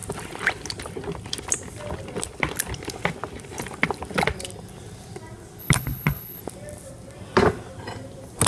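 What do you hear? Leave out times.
A spoon clinking and knocking against a bowl as chopped raw carrots are stirred: irregular sharp clicks.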